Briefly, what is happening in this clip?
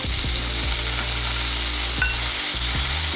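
Cubes of tofu sizzling as they fry in hot vegetable oil in a non-stick pan, the sizzle building as they go in. A wooden spoon knocks lightly against the pan a few times as it pushes them around.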